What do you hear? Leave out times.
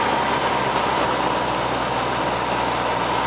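Cessna 172RG's four-cylinder Lycoming engine and propeller running steadily on final approach, heard inside the cabin as a constant drone with a steady whine and airflow noise.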